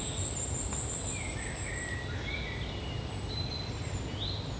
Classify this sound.
Soundscapes > Nature